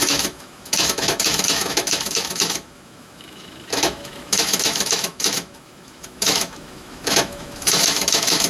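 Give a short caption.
Keys of a 1949 Remington portable manual typewriter clacking in quick runs, with short pauses between bursts.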